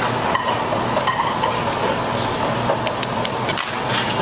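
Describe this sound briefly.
Beef sizzling on a charcoal grill: a steady hiss with many small crackles and clicks scattered through it.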